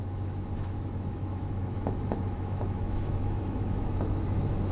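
Pen writing on a board: short scratches and taps of the tip as letters are formed, over a steady low hum.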